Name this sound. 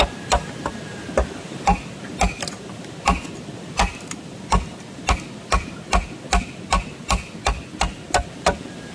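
hand saw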